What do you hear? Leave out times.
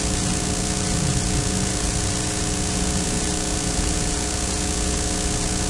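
Steady hiss with a low mains hum and a few faint steady tones: the noise of a blank stretch of videotape between recorded segments.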